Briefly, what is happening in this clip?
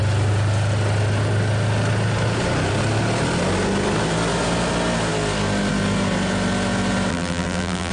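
Freshly rebuilt engine of a Polaris RZR side-by-side driving on the road.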